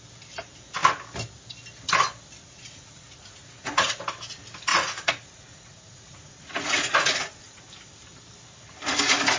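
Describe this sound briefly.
Dishes, cups and utensils clinking and clattering in a kitchen sink as they are washed by hand, in irregular knocks and clinks. Short spells of running tap water come in between.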